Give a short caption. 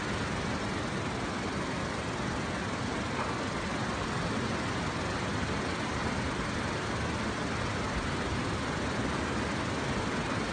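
Flash-flood torrent rushing down a street: a steady, unbroken rushing of fast floodwater.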